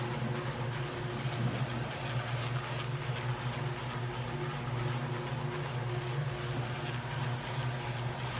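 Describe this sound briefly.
A rotary floor machine runs steadily, its motor humming while the pad scrubs stripping solution over wet vinyl composition tile, taking the old wax off.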